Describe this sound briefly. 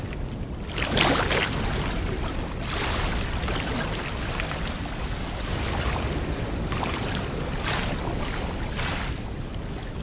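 Water rushing and washing in uneven surges, with a low rumble underneath, like waves breaking and drawing back on a shore.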